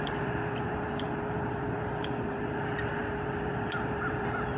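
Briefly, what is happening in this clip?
Fire engine's diesel engine running steadily as the truck rolls out of the station bay, a constant drone with a few short sharp sounds scattered through it.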